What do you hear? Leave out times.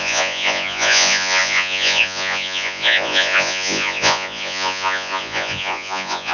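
A row of caged chickens clucking and chirping continuously as they feed at a trough, with scattered sharp taps among the calls.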